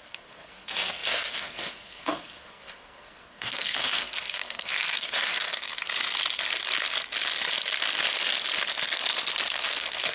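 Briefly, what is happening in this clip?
Plastic packaging crinkling and rustling as it is handled and unwrapped: a short spell.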